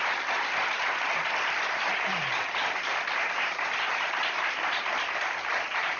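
Studio audience applauding steadily, a dense patter of many hands clapping, beginning to die away at the very end.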